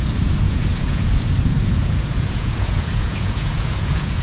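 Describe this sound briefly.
Heavy rain falling steadily with continuous rolling thunder.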